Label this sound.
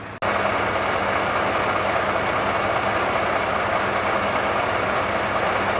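truck engine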